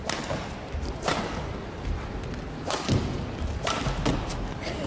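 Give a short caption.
Badminton rackets striking a shuttlecock in a rally.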